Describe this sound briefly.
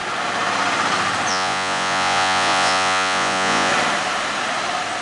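A vehicle passing by.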